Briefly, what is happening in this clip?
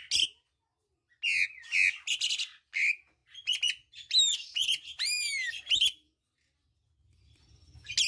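Asian pied starling singing close to the microphone.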